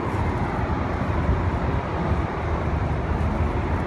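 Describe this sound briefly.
Wind blowing across the microphone at height, a steady low rush that fluctuates slightly.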